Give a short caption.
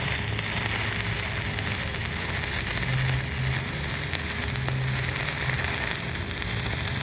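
Stick (SMAW) welding arc from a 309 stainless electrode on carbon steel plate, crackling steadily without a break as a fill pass is run at about 80 amps.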